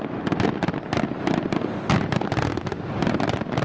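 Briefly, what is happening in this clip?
Fireworks display: a dense, continuous barrage of bangs and crackles in rapid succession, with no pause.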